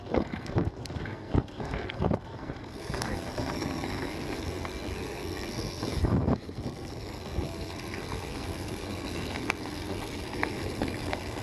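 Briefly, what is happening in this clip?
Wind buffeting the microphone of a camera on a mountain bike riding a dirt trail, over the rumble of knobby tyres on dirt and stones. Frequent knocks and rattles come from the bike jolting over bumps.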